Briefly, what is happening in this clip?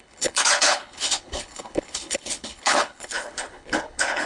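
Hand work on galvanized steel drywall studs and tracks.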